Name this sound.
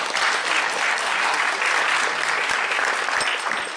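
applause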